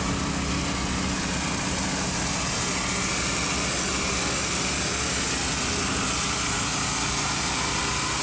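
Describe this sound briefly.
Steady engine hum, unchanging throughout, over a wide hiss of outdoor traffic and wind.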